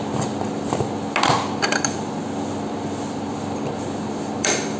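Light clicks and knocks of a mayonnaise jar being handled and tipped over a bowl, a small cluster about one and a half seconds in and a single sharp tap near the end, over a faint steady hum.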